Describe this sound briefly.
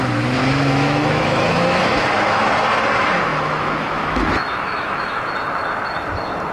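Car engine pulling away and accelerating, its pitch rising, the sound fading as the car drives off into the distance.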